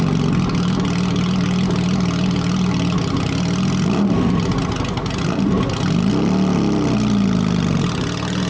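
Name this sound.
car engine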